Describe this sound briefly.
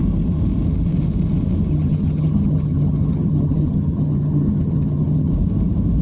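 Steady low cabin noise of a Boeing 737 MAX 9 climbing out after takeoff: its CFM LEAP-1B turbofan engines and the airflow over the fuselage, heard from a window seat inside the cabin.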